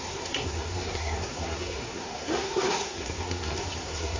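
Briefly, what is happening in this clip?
Besan-battered onion rings frying in hot oil in a pan.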